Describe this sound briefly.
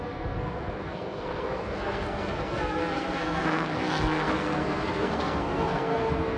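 Several GT race cars passing one after another through a run of bends, their engines rising and falling in pitch as they brake and accelerate, with several sharp cracks along the way.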